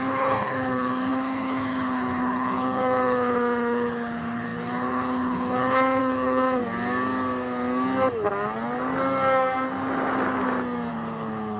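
Snowmobile engine running hard at high revs while ploughing through deep powder, its pitch dipping briefly twice and picking up again a little past halfway. A short rush of noise comes about two-thirds of the way through.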